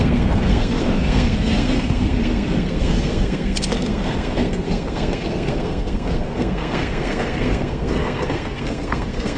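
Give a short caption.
Mountain bike rolling along a gravel track: tyres crunching over loose stones, the bike rattling, and wind buffeting the microphone.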